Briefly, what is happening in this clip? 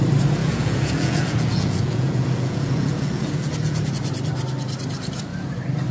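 Sandpaper scraping in rapid back-and-forth strokes over the rusty slide pin of a Honda PCX 150 rear disc-brake caliper, rubbing off corrosion so the caliper can slide freely instead of sticking.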